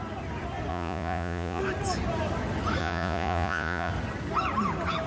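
Several men shouting over one another in a scuffle, short sharp yells against a babble of voices.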